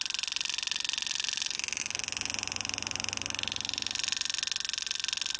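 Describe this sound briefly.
Pneumatic air graver (power-assisted hand-engraving tool) hammering rapidly as its graver cuts lines into a coin.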